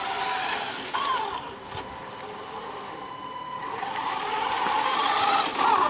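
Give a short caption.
Electric drive motor and gearbox of a Tamiya Knight Hauler radio-controlled truck whining as it drives, the pitch rising and falling as it speeds up and slows.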